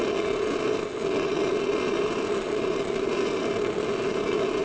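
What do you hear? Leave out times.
Stick-welding arc of an E6010 electrode running a root pass on steel pipe: a steady dense crackle.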